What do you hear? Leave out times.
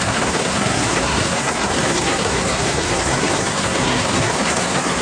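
A steady, loud hiss of noise with a fine crackle running through it, unchanging throughout.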